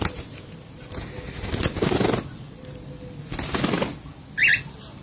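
Cockatiel wings flapping in short flurries: one at the start, another about one and a half seconds in, and a third about three and a half seconds in. A brief high-pitched sound comes just before the end.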